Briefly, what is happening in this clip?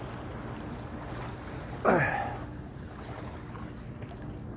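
Sea water lapping around a swimmer and wind buffeting the microphone over a steady low drone.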